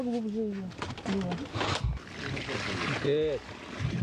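Voices chatting, with water poured from a metal bucket onto the soil around a freshly planted sapling, a rushing splash for about a second just after the middle, preceded by a sharp knock.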